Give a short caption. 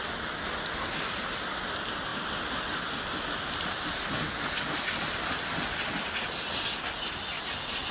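Garden hose spray nozzle spraying water over a motorcycle: a steady hiss and patter of water hitting the bodywork, front wheel and wet pavement.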